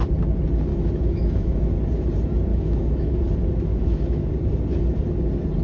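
Steady, loud low rumble inside the cabin of a Boeing 737-800 with CFM56-7B engines decelerating on the runway just after landing. A short click sounds just after the start.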